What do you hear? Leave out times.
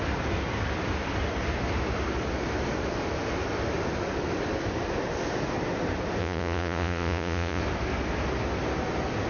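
Loud steady rumbling noise of a train on the move.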